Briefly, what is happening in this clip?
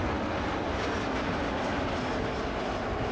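Jet engines of a Ryanair Boeing 737 on landing approach, a steady loud rushing noise as the airliner passes low overhead and descends over the runway.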